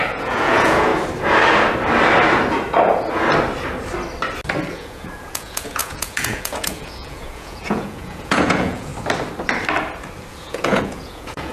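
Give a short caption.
Knife chopping onion on a wooden cutting board: a run of quick, sharp knocks.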